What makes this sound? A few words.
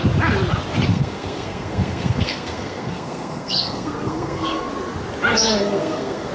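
puppy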